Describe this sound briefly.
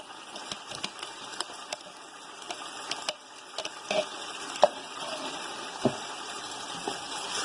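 A wooden spoon stirring chicken and whisked yogurt into masala in a metal cooking pot: irregular knocks and scrapes of the spoon against the pot over a steady sizzle of the frying.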